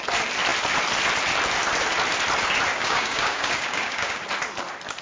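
Audience of schoolchildren clapping, many hands at once. The clapping is loud and thins out near the end.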